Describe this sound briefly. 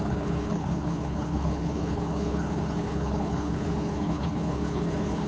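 Case TR310 compact track loader's 74 hp four-cylinder turbo diesel running steadily at high throttle as the machine drives on its tracks.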